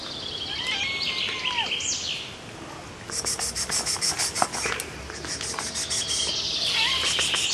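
A songbird singing two descending trilled phrases, one near the start and one near the end, with quick high chirping in between. A single sharp click comes about halfway through.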